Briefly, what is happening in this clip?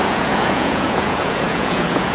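Busy city-street ambience: a steady wash of traffic and crowd noise.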